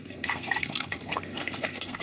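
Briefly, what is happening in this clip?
Dog eating soft, moist food from a plastic tub: continuous wet smacking, lapping and chewing, with quick clicks throughout.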